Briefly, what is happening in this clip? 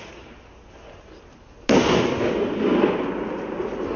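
A 1-inch, 8-shot Roman candle firing.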